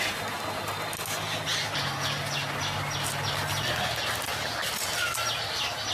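Small birds chirping over and over, with a few sharp clicks as small fish are scaled and cut on a boti, and a low steady hum underneath.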